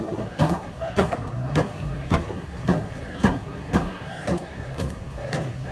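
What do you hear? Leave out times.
A man jumping up and down on a police patrol car.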